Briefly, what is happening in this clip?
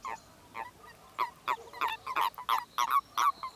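Common toads calling during spawning.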